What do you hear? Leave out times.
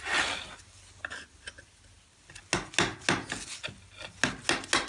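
Hand carving chisel cutting details into a cast relief plaque.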